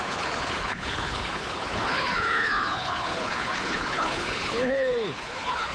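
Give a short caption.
Steady rush and splashing of water in a lazy river, with jets spraying water into the channel from the side wall, heard close to the surface. Voices call out a few times over it.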